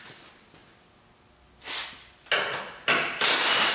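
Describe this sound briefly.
Cordless impact wrench with a half-inch socket running in several short bursts as it spins off the ATV's bumper bolts.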